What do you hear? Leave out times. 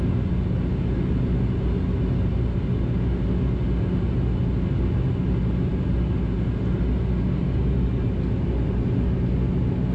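Steady propeller drone inside the cabin of a De Havilland Canada Dash 8-400, from its two Pratt & Whitney Canada PW150A turboprops. It is a constant low hum of several held tones over a rumble, with no change in power.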